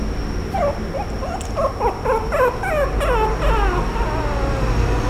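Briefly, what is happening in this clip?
Puppy whimpering.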